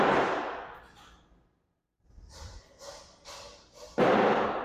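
Two cornhole bags landing on a wooden cornhole board, each a sharp thud that rings and fades over about a second, the second about four seconds after the first. A few fainter knocks come between them.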